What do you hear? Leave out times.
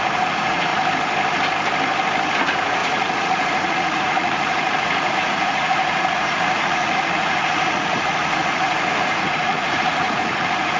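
Hitachi EX60 mini excavator's diesel engine running steadily at a constant pitch as the machine digs and loads spoil into a dumper.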